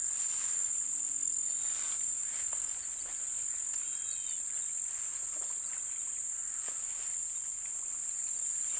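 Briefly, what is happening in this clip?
Steady, high-pitched chorus of insects trilling without pause.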